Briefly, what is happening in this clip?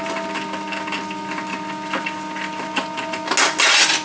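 Metal parts clicking and clattering as a brake caliper bracket is unbolted, turned around and refitted on a BMW E36 trailing arm: light ticks throughout.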